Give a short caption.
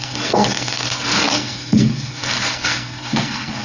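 Paper towel crinkling and rustling as it is pressed and rubbed over textured alligator leather to wipe off excess dye wax.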